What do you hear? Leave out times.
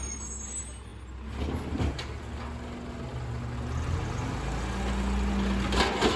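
CNG Autocar ACX side-loader garbage truck with an Amrep automated arm: the engine revs up and down several times as the hydraulic arm lifts and dumps a cart.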